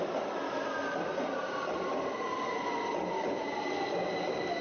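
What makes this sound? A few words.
music outro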